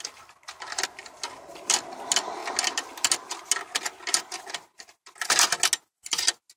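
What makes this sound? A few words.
ratchet wrench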